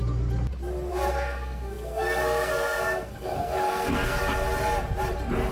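Whistle of a kiddie road train sounding in about three long blasts, each a held chord of several pitches, over a steady low hum.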